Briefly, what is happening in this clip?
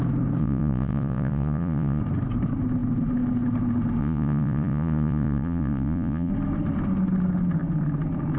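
Harley-Davidson Street Glide's Milwaukee-Eight 107 V-twin engine running steadily at low revs, with a few slight rises and falls in pitch.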